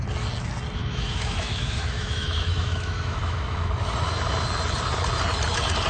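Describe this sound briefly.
Hobby Plus CR-18 1/18-scale RC crawler's brushed electric motor and gears running steadily as the truck works its way over rocks, under a low rumble.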